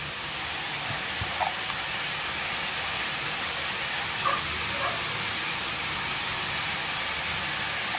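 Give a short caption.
Cauliflower and spiced masala sizzling gently in an oiled kadhai, an even, steady hiss as the little water in the masala cooks off.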